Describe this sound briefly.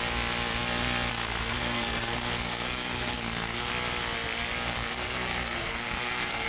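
Early McCoy 35 glow-plug two-stroke model stunt engine, over 60 years old, running steadily on a test stand and swinging its propeller, held back and not pushed hard on fuel with 20% castor.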